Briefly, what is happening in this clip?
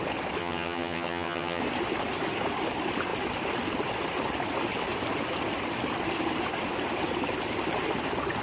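Small mountain creek, running high after rain, rushing and splashing over rock ledges.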